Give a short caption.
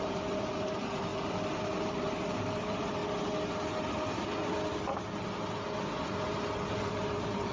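Reignmac RMM523 four-side moulder running, its spinning cutter heads giving a steady, loud mechanical hum with two held tones.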